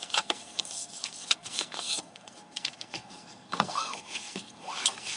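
Clicks and rustles of things being handled inside a car, with two short squeaks that rise and fall in pitch, one about three and a half seconds in and one near the end.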